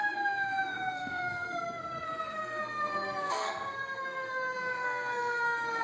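Fire engine siren winding down, one long slow fall in pitch.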